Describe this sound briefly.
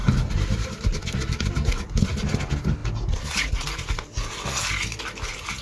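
Plastic spoon stirring glitter into slime glue in a plastic bowl, with faint, irregular scraping and stirring noises.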